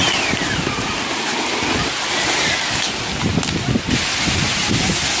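Inflatable boat being pushed down a muddy bank into the water: irregular scuffs and thumps, over a steady hiss of wind on the microphone.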